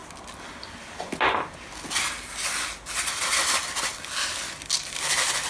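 A sharp knock about one and a half seconds in, then a bag of sesame seeds rustling and crinkling in irregular bursts as the seeds are shaken out onto the dough.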